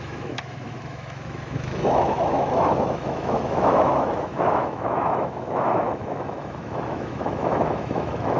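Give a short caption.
Motorbike engine running at low speed on a rough dirt track.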